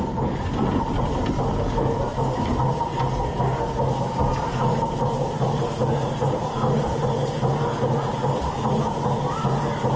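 Steady, loud rush of water with a low rumble underneath, running without a break through the flooded-mine boat ride.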